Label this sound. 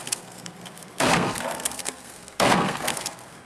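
shotgun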